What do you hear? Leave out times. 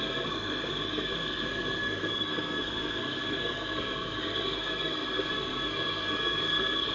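Stand mixer running steadily on its lowest speed with a constant motor whine, its beater stirring sponge cake batter in a stainless steel bowl.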